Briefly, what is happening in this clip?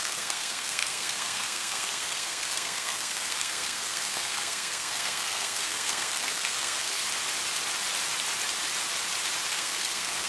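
Steady rain falling on leaves and grass.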